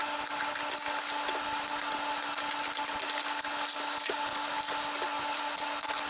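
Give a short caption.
Black plastic courier bag and its wrapping tape crinkling and tearing as a parcel is ripped open by hand.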